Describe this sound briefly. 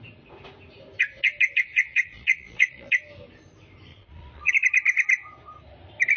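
Yellow-vented bulbul (trucukan) calling.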